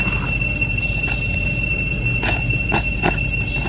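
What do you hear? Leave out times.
Dry fallen leaves crackling in short, irregular clicks as a monkey steps and picks through leaf litter on grass. Underneath runs a steady high-pitched whine and a low rumble.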